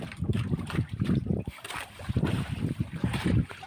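Wind buffeting the microphone in uneven gusts, with water splashing around a small fishing boat.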